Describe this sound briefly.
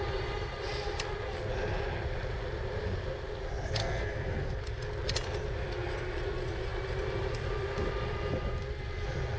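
Riding an e-bike.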